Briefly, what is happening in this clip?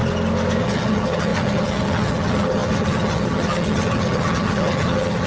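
Tractor engine running steadily as it pulls a mounted seed drill through the soil during sowing.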